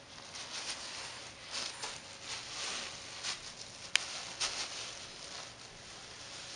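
An Australian Shepherd tearing open a present wrapped in white paper with its nose and paws: the paper rustles and crinkles in short bursts, with one sharp click about three and a half seconds in.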